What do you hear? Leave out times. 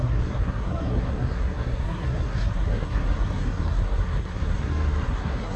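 Outdoor city ambience: a steady low rumble.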